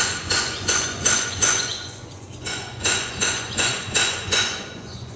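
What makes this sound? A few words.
horse tack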